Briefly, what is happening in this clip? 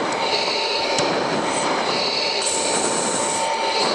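Steady noise of an F-16 fighter jet's cockpit heard through the intercom feed.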